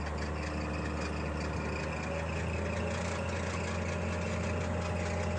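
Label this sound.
diesel engine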